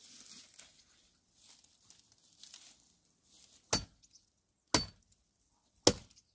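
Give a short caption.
A blade chopping into the base of a charred, thorny tree trunk.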